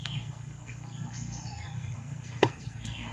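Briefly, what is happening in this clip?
Small birds chirping over and over.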